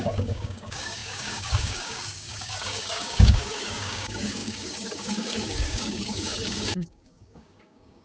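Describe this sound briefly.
Kitchen tap water running into a stainless steel sink while boiled oxtail pieces are rinsed.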